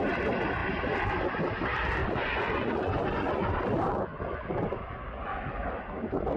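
Boeing 787 jet engines at takeoff thrust, a loud steady rush as the airliner rolls, rotates and lifts off. The noise eases a little about four seconds in as it climbs away.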